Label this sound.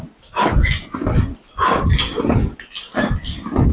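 breathing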